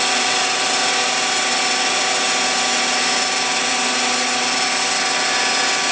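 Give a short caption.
Phlatprinter CNC mill's spindle running steadily while its small bit cuts through a fibreglass sheet: several constant tones over an even hiss, with no breaks.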